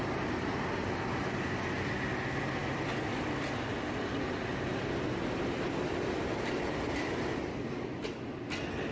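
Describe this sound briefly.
Kiha 183 diesel multiple unit pulling out under power, its diesel engines running steadily as the cars roll past.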